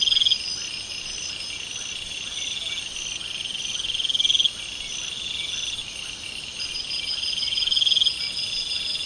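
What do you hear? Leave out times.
Night chorus of insects.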